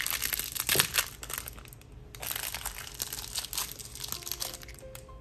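Thin clear plastic wrapper crinkling as it is torn open and pulled off a small squishy toy, dense crackling for the first couple of seconds, then scattered crinkles.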